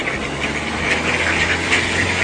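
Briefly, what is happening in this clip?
A group of mallard ducks quacking and chattering, many short calls overlapping in a continuous stream.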